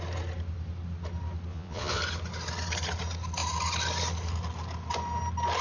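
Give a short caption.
Radio-controlled model car running across concrete: a small motor whine that grows stronger as the car comes closer.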